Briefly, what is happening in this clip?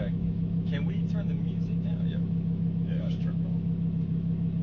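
Lamborghini Huracan's V10 engine idling in race mode with its exhaust valves open, heard from inside the cabin.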